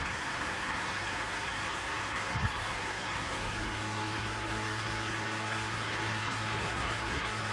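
Vehicle engine idling steadily, its pitch creeping up slightly from about halfway, with a light knock about two seconds in.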